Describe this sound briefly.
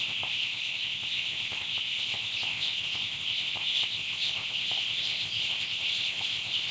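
Hundreds of young broiler chicks peeping all at once: a dense, steady, high-pitched chorus of short cheeps.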